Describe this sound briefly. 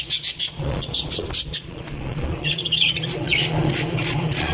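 Budgerigars chirping.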